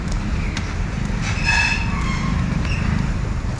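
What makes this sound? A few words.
traffic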